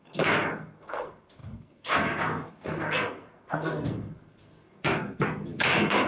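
Foosball table in play: the ball struck by the figures on the rods and the rods knocking against the table, about ten hard knocks and thuds at uneven intervals, the loudest about five and a half seconds in.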